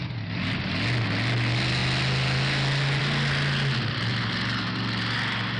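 A heavy vehicle engine running loudly, its note rising about half a second in and then holding steady.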